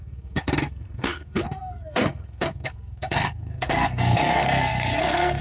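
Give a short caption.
Royal Enfield Bullet motorcycle's single-cylinder engine running at a steady low idle, crossed by a string of sharp knocks and clicks.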